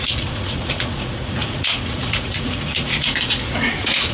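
Side cutters snipping and clicking as solar cable is split out, a few sharp snips with the loudest cluster near the end, and the cable rustling as it is handled between them. A steady low hum runs underneath.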